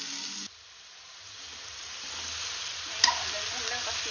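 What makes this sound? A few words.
frying food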